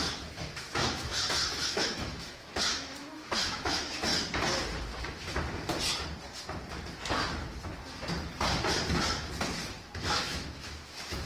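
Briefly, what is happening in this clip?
Boxing gloves thudding against bodies and gloves as two boxers spar at close range on the ropes: a string of irregular thumps in a large, echoing gym.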